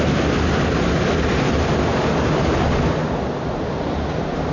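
Steady rushing of a rocky stream's water running over stones, with the hiss thinning slightly about three seconds in.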